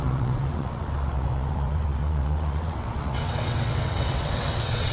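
Car engine idling with a steady low rumble. A steady hiss comes in suddenly about three seconds in.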